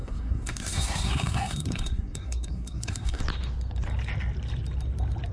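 Irregular clicking and rattling of fishing gear being handled on a boat, with a brief hiss about half a second in, over a steady low rumble.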